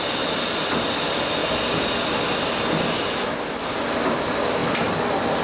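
Traub A25 automatic lathe running on a valve-guide job, a loud, steady machining din with a faint hum, and a brief high whistle a little before the middle.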